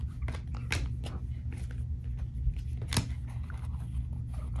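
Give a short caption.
Panini Prizm trading cards being flipped and slid against one another in the hands: a run of light, irregular clicks and rustles.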